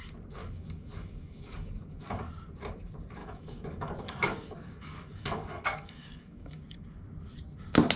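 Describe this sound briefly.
Screwdriver working Phillips screws out of a washing machine's sheet-metal and plastic front: scattered small clicks and scrapes.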